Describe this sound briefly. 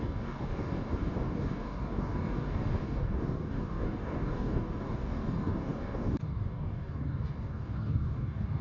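Motorcycle running on the road with wind rushing over the microphone.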